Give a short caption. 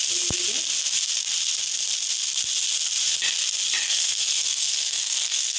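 Chopped onions sizzling steadily in hot oil in a metal wok, freshly added and frying. Occasional clicks of a metal slotted spatula against the pan.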